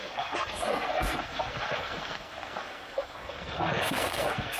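Shallow creek water splashing and sloshing as a feral pig is dragged and handled through it, with scattered knocks and a louder burst of sound about four seconds in.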